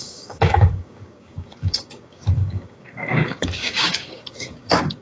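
Hands handling sealed cardboard trading-card boxes on a tabletop: scattered rubbing and rustling, with a few sharp clicks and knocks and a longer rustle in the middle.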